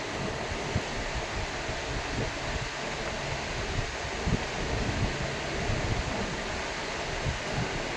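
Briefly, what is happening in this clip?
Steady hissing room background noise, like a running fan.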